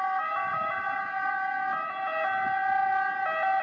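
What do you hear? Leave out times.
Italian emergency ambulance's two-tone siren wailing continuously, alternating between a high and a low note as the ambulance runs with lights and siren.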